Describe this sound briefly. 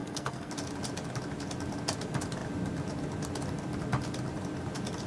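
Continuous touch-typing on the Great Wall U310 keyboard PC's low-profile scissor-switch keys: a quiet, fast, irregular patter of soft key clicks.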